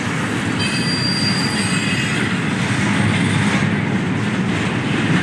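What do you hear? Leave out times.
Intermodal freight train of double-stack container well cars rolling past: a steady rumble of steel wheels on rail.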